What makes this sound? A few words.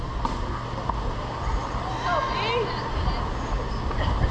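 voices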